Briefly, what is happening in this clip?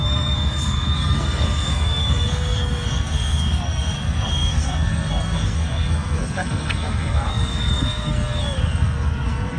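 Freewing F-18 radio-control jet's electric ducted fans whining.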